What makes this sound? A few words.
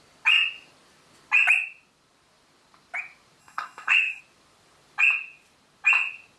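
parrot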